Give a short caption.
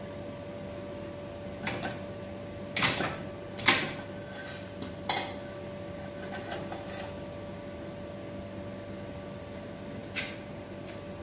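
Fly press with a dimpling punch striking a hot railway spike.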